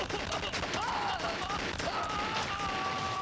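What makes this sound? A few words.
gunfire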